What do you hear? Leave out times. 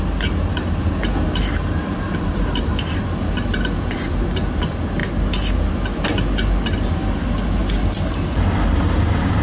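Metal spoon clicking and scraping against a small stainless-steel kadai while carrots are stirred in water, over a low steady hum.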